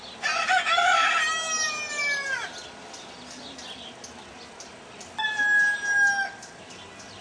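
A rooster crowing: one long crow about half a second in that falls in pitch as it trails off, followed by a shorter call about five seconds in.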